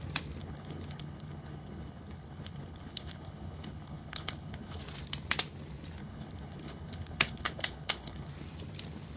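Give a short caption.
Burning wood embers crackling.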